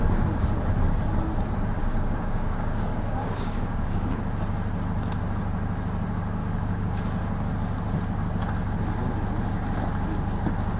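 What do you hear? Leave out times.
Inside a minibus.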